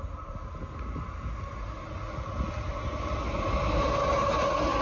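Aurizon coal train's lead diesel locomotives approaching and drawing level, engine and rail rumble growing steadily louder. A steady whine joins in from about three seconds in as the locomotives near.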